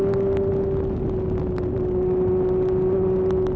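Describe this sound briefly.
Motorcycle engine pulling at highway speed.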